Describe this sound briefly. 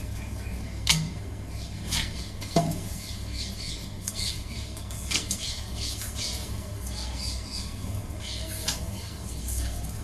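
Irregular small clicks and rustles of electrical wire being handled and worked with pliers, a few sharper snaps among them.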